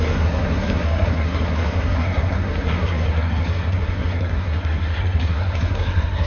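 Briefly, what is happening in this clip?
Freight train's diesel locomotive approaching and passing close by, its engine running with a heavy, steady rumble that is loudest as the locomotive goes past.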